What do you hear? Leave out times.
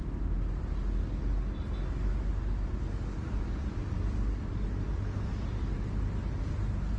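Engine of a small canopied passenger motorboat running steadily as it approaches, a low droning hum.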